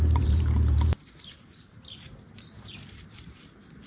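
Water poured from a clay jug splashing onto onions in a bowl, cutting off suddenly about a second in. Then small birds chirp faintly.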